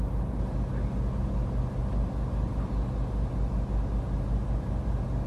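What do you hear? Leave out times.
Steady low hum inside a car's cabin while it sits stopped in traffic with the engine idling.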